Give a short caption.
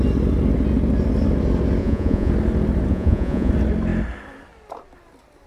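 Sport motorcycle engine running as the bike is ridden at low speed over a sandy dirt track, its note shifting with the throttle.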